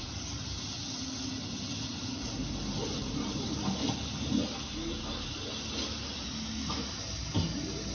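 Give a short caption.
Steady hissing rush of a water-spray projection screen, with a few faint knocks.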